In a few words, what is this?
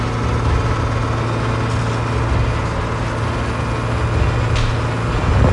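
toy tractor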